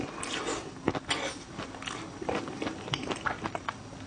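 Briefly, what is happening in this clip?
Close-miked eating: a person biting into and chewing crunchy raw garlic cloves and shrimp coated in chili-oil sauce, with many sharp, irregular crunches throughout.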